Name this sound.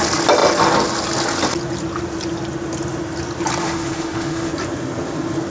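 water tap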